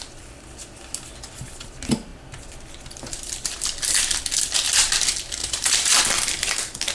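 Plastic trading-card packaging crinkling and rustling faintly in short bursts as cards are handled, busiest in the second half.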